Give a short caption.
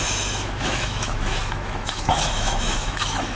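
Close-up biting, crunching and chewing of frost-covered, pepper-shaped food, a continual run of crisp irregular crunches, over a steady low hum.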